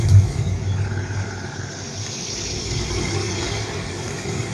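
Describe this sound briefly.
A Dolby demo trailer's soundtrack played through a Philips DSP-30u 5.1 home theater and heard in the room: a nature soundscape of bird chirps over a low rumble.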